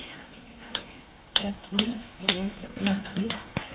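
A series of sharp clicks, about eight in four seconds at an uneven pace, between short snatches of a soft voice.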